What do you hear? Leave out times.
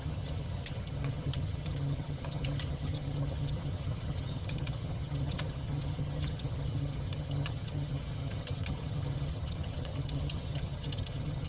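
Member's Mark four-burner gas griddle heating up: a steady low rush from the lit burners, with sharp ticks from the steel cooktop as it heats and expands.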